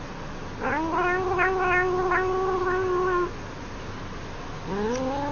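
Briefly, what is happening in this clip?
Calico cat giving two drawn-out cries while licking a squeeze-tube treat.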